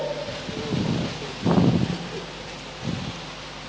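A pause in the speech: faint room noise, with a short rustle a little under two seconds in and a softer one just after three seconds.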